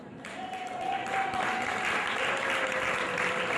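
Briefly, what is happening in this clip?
Audience applauding.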